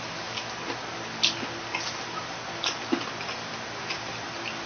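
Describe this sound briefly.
Close-miked eating sounds.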